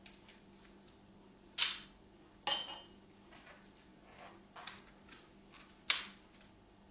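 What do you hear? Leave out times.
Ice cubes cracking loose as a plastic ice cube tray is twisted and pressed, and cubes clinking into a glass jar: irregular sharp cracks and clinks.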